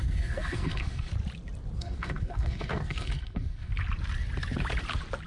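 Water slapping and splashing against a kayak hull with irregular short knocks, over a steady low wind rumble on the microphone.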